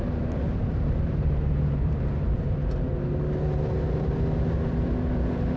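Mitsubishi Lancer Evolution MR FQ-360's turbocharged four-cylinder engine pulling hard at speed, its note rising slowly, heard from inside the cabin over loud tyre and wind noise.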